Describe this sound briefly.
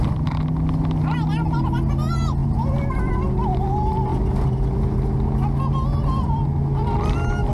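Engine and road noise of a moving vehicle, heard from the vehicle itself.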